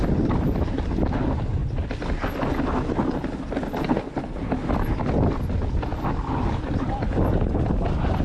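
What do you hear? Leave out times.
Wind noise on the camera microphone as a Specialized Kenevo SL mountain bike rolls down a narrow dirt trail, with tyres on dirt and rock and frequent knocks and rattles from the bike over bumps.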